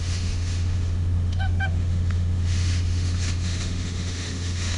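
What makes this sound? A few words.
duck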